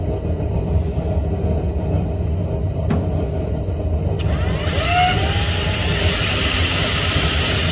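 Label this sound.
blower motor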